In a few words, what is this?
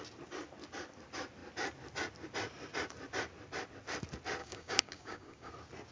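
dog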